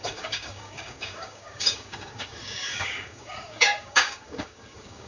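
Stainless-steel kitchen container and lid clinking as they are handled: a few sharp metallic clinks, the two loudest close together about four seconds in, with a brief scraping hiss just before them.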